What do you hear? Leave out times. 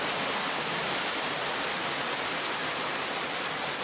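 Hailstorm: hail and heavy rain pelting down in a dense, steady hiss.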